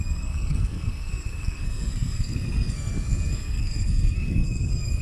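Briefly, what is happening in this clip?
Homemade RC tractor's small electric motor and WPL gearbox whining as it drives over sand. The whine is high, with several overtones, and wavers a little in pitch with the throttle, over an uneven low rumble.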